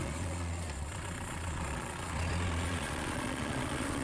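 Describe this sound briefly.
Kubota tractor's diesel engine running a rear rotary tiller.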